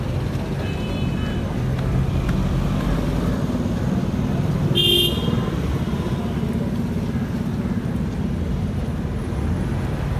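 Steady street traffic rumble with short, high horn beeps: a faint one about a second in, a louder one about four and a half seconds in, and another near the end.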